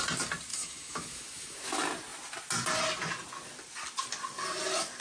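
Metal slotted spoon clinking and scraping against a steel kadai and bowl as fried bhajias are lifted out of the oil, with one sharper clink near the middle.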